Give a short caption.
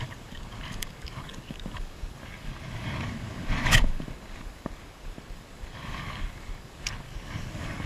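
Wind buffeting a body-worn camera microphone, with rustling of a waterproof jacket and scattered small clicks.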